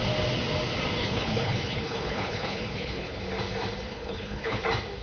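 Tyne and Wear Metrocar electric train pulling away from the platform, its steady hum and wheel rumble fading as it draws off. A few clicks of the wheels over the rails come near the end.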